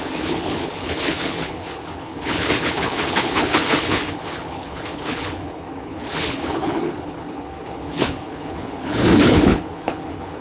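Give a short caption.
Dishes and cookware clattering and knocking as they are handled.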